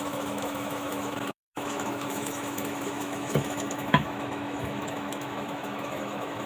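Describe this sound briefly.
Oil sizzling steadily in a frying pan as tomato rings and beaten egg fry, over a steady low hum.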